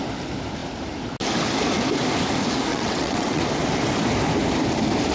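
Sea waves washing and swirling among shoreline boulders: a steady rushing of seawater over rock that turns suddenly louder about one and a half seconds in.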